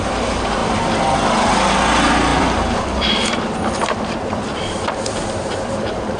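A motor vehicle passes by, its rumble swelling and fading over about three seconds, over a steady low hum. A few sharp clicks follow, the loudest about four and a half seconds in.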